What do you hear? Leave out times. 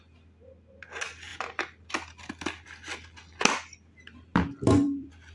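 Thin clear plastic makeshift pot crackling and snapping as it is cut with pruning shears and worked off an orchid's roots. The crackles are irregular.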